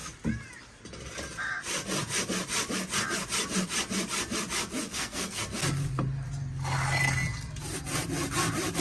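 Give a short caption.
Hand saw cutting through a slab of dried mud, rasping back and forth. A few separate scrapes come first.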